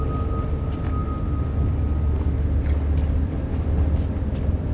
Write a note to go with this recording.
place revisited on a summer Sunday morning, cement factory at work, a boat is passing-by, river sounds, (SD702, Audio technica BP4025)